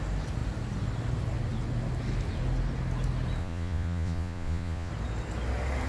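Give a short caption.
Outdoor street ambience: a steady low rumble of traffic with faint voices of passers-by.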